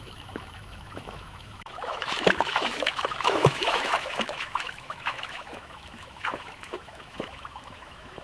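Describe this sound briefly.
Shallow stream trickling over rocks.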